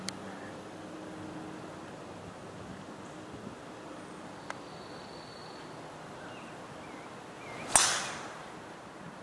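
Golf driver striking a ball off the tee about seven and a half seconds in: a brief rush of the swing rising into one sharp crack of club on ball, fading over about half a second.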